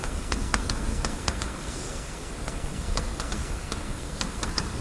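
Light, irregular clicks and taps of a stylus tip on a tablet screen during handwriting, about three a second with a brief pause around two seconds in, over a faint low hum.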